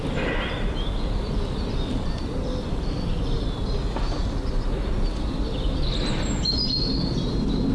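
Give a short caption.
Birds chirping over outdoor ambience.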